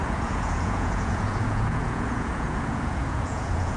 Asola MN, Italy - walking on dead leaves
public park, walking on path, on dead leaves, close to Chiese river
Mantova, Italy, 24 October 2012